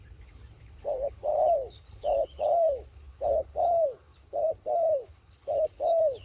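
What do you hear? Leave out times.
A dove cooing.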